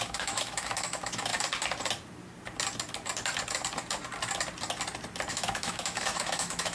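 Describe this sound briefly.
Continuous fast typing on a CM Storm Novatouch TKL keyboard with Topre electrostatic capacitive switches and KBTalking PBT side-printed keycaps.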